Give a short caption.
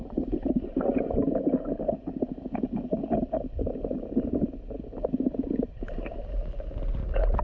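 Sea water heard through a submerged microphone: a muffled, gurgling underwater rumble with many small clicks and crackles as the bag and hand move about below the surface.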